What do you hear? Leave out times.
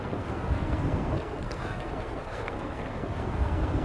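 Wind buffeting the microphone over water sloshing around a small fishing boat, a steady rushing noise.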